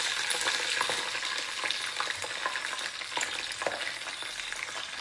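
Hot cooking oil sizzling and crackling as a large spider deep-fries in it, a steady hiss with scattered pops that slowly fades.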